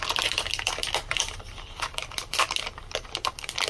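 Clear plastic packaging of a metal cutting-die set crinkling and crackling in irregular bursts as it is handled and the dies are pulled out of the sleeve.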